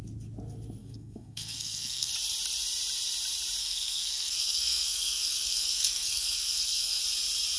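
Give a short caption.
A green scouring pad scrubbing a red plastic dynamo part over a tub of water: soft, quick rubbing strokes.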